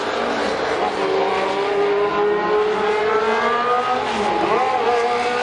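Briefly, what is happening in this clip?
A group of race car engines running together on a road course, their overlapping notes repeatedly climbing in pitch and dropping back as the cars accelerate and shift.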